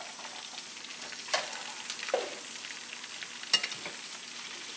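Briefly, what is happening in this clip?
Bacon and pancakes frying on a gas stove, a steady sizzle, with a metal spatula knocking and scraping against the griddle and plate about half a dozen times.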